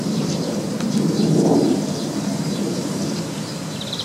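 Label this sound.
birds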